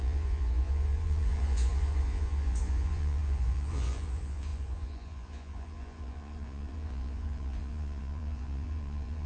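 Schindler 330A hydraulic elevator's pump motor running with a deep, steady hum while the glass car travels, with a few light clicks. It grows quieter about halfway through.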